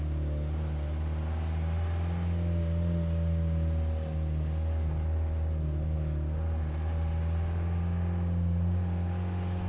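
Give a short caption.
A vehicle's engine running steadily while driving, heard from inside the cab of a large vehicle as a loud, deep, even hum.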